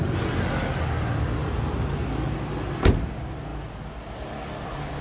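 Car engine idling with a steady low hum, and a single sharp thump about three seconds in.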